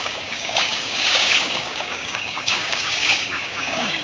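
Pond water sloshing and splashing as men wade through it hauling in a long drag net, in uneven swells rather than sharp single splashes.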